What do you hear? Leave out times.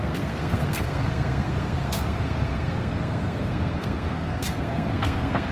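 City street ambience: a steady low rumble of passing traffic, with a few scattered sharp ticks.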